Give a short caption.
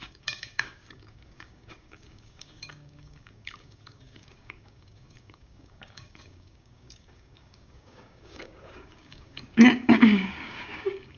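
Close-up eating sounds: chewing, with small clicks of a metal spoon against a glass bowl of peas.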